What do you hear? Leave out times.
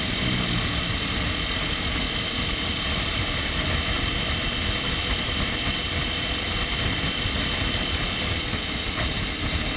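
Dirt bike engine running at a steady riding speed, with heavy wind buffeting on the microphone.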